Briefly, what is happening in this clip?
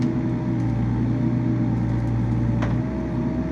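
Mini excavator's diesel engine running steadily.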